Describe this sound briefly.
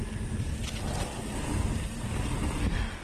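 Wind buffeting the microphone over the steady rumble of mountain-bike tyres on a dirt trail, with a few sharp clacks as the bike rattles over bumps.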